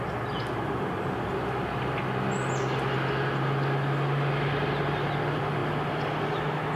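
Distant engine droning over a steady rushing background, its low hum coming in about one and a half seconds in and holding steady.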